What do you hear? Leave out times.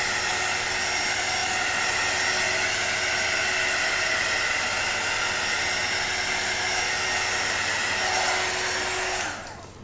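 Handheld electric heat wand running steadily: a constant fan whir with a thin high whine, held over wet acrylic paint to heat it and bring up cells.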